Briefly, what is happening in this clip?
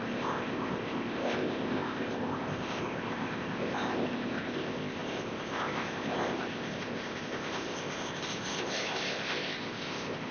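Freight train of tank cars rolling past: a steady rumble of steel wheels on rail, with clacking as the wheels cross rail joints.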